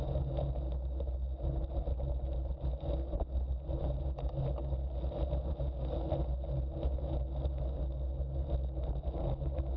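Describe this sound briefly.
Engine of a knobby-tyred off-road vehicle running steadily at low speed, with a constant low hum that holds its pitch throughout.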